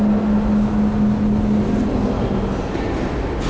berlin, donaustraße: rathaus neukölln, bürgeramt, treppenhaus - the city, the country & me: neukölln townhall, citizen centre, stairwell
the city, the country & me: february 18, 2013
Berlin, Deutschland, European Union, 18 February 2013